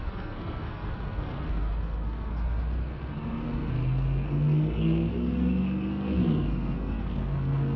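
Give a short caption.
Car engine and road noise: a steady low rumble.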